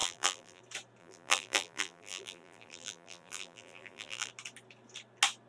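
A small foil-laminate powder sachet crinkling as it is handled and flexed between the fingers: a string of sharp, irregular crackles, the loudest coming in quick pairs.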